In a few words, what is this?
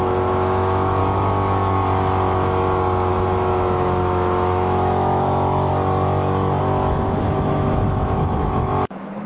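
boat engine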